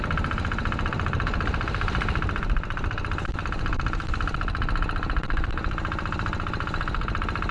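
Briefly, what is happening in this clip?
Engine of a small outrigger fishing boat running steadily under way, with wind and the hiss and splash of spray as the hull cuts through choppy water.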